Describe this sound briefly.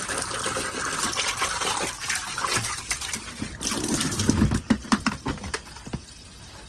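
Water running and trickling in a box turtle's water setup, with several short, sharp splashes or knocks scattered through.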